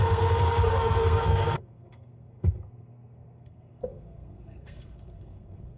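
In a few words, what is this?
stand mixer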